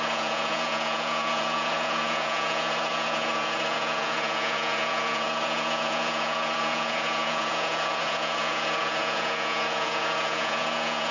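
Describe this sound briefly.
MDF rose engine lathe running a cutting pass under motor drive: a steady machine whine with several held tones over a hiss, unchanging throughout.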